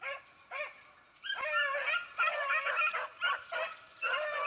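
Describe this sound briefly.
Beagles baying and yelping on a rabbit's trail.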